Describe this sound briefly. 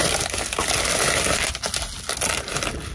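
Plastic packaging crinkling as bubble wrap and a clear plastic bag are handled and pulled open.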